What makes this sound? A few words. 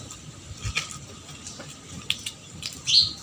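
sparrow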